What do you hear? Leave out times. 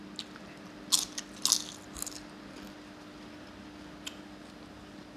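Crisp roasted papad being bitten and crunched close to the microphone.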